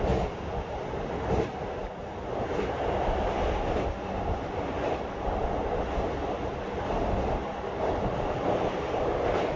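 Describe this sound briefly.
Train running along the line, heard from inside a passenger car: a steady rumble of wheels on rail with repeated clicks from the rail joints.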